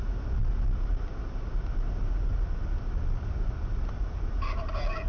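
Steady road and engine rumble inside a car driving at about 40 km/h on a snow-covered road, picked up by the dashcam's microphone. Near the end a brief buzzing tone lasts about a second.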